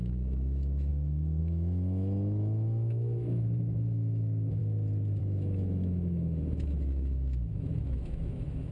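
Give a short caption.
Vehicle engine under a camera mounted on the vehicle.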